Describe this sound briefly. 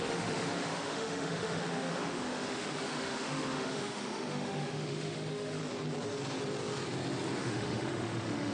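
A field of dirt-track stock cars racing around an oval, their engines running hard together in a steady, loud drone. The engine notes rise and fall as the cars drive through the turns and down the straights.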